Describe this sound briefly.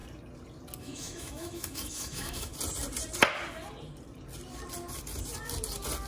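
Large kitchen knife sawing down through a pineapple's tough rind, a rough rasping scrape.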